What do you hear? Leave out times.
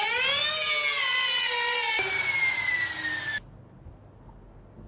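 Compact trim router running at high speed and cutting a circular groove in particleboard on a pivoting circle jig, its whine dipping and rising in pitch as the bit takes load.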